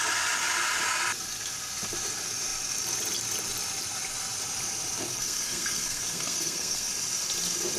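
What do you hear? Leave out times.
Water from a hand-held shower hose spraying and splashing over a small wet dog in a plastic bath tub.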